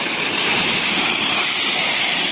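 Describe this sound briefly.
Pressure washer's high-pressure water jet spraying onto a car's rear window and bumper: a loud, steady hiss.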